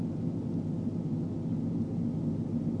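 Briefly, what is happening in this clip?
Manitowoc 2250 crawler crane's diesel engine running steadily, heard from the operator's cab as the crane holds a suspended concrete bridge beam.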